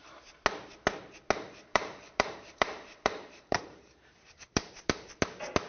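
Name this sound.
rubber mallet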